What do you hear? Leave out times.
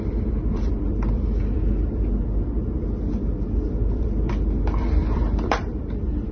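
A few light clicks and taps of small objects being handled on a wooden desk.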